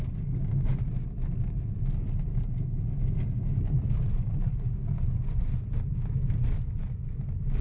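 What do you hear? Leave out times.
Car driving along a rough dirt road, heard from inside the cabin: a steady low rumble of engine and tyres, with frequent small knocks and rattles from the uneven surface.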